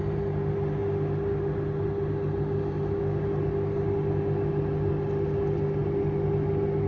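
Small electric fans of a PC-case grow box running: a steady whirring hum with one constant tone.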